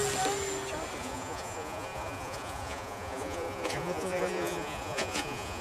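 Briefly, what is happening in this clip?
Electric motor and propeller of a radio-controlled model airplane flying past overhead.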